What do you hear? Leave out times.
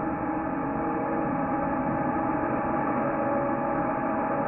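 CB radio receiver audio: steady static hiss with several steady whistling tones mixed in, heard through the radio's narrow audio passband.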